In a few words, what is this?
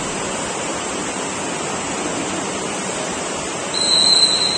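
whistle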